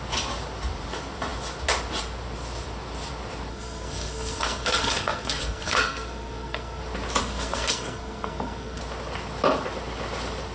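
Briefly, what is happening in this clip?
Kitchen handling sounds: a paper flour bag rustling, with scattered light knocks and clicks against a stainless steel bowl.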